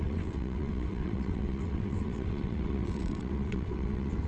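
Cabin noise inside a Ryanair Boeing 737 taxiing after landing: the engines and airframe give a steady low rumble with a constant hum. One faint click sounds near the end.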